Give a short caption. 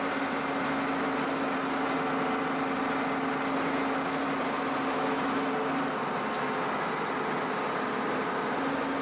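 Horizontal directional drilling rig running steadily under power.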